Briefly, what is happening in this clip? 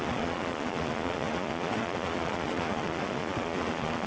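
Dettifoss waterfall: a massive volume of water falling into its canyon, heard as a loud, steady rush with no let-up.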